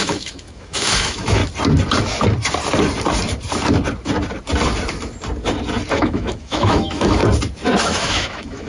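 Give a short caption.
Irregular clicks, knocks and rubbing of plastic and rubber parts as hands work the black hose off the gas valve inside a Vaillant ecoTEC Pro 24 boiler.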